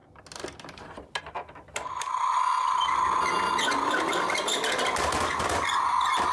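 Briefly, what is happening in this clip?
A few plastic knocks and clicks as a toy garbage truck is handled.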